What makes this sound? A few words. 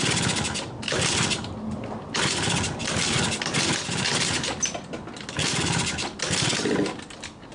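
scooter engine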